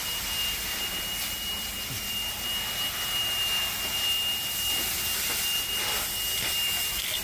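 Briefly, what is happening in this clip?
A steady high-pitched tone held without a break, over a low steady rumble.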